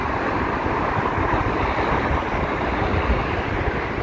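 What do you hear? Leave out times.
Wind buffeting the microphone in uneven low rumbling gusts, over a steady background rush.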